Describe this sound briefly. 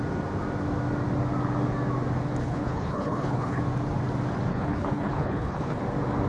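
Steady low engine drone holding a few pitches that shift slightly now and then.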